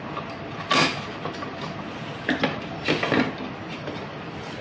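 Handling clicks and knocks of an inverter welding machine being worked on while its replacement cooling fan is fitted: one sharp click about a second in, then a cluster of smaller clicks and rattles around three seconds in.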